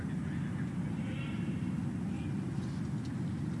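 Steady low outdoor background rumble with no distinct events, the open-air ambience of a large paved square.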